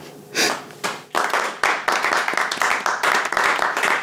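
A small group of people clapping in applause, starting about one and a half seconds in as a quick, uneven patter of hand claps.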